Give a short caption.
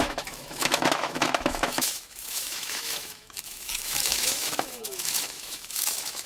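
Dry leaves crinkling and rustling as they are handled and laid over a heap of stones.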